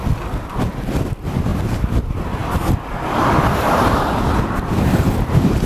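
Strong, gusty wind buffeting the microphone of a bike-mounted camera. A car overtakes about three seconds in, its tyre and engine noise swelling and then passing on ahead.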